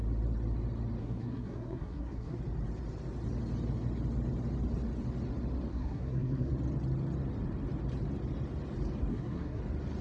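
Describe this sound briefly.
Low, steady rumble of a car's engine and tyres on the road while driving, heard from inside the car, swelling a little now and then.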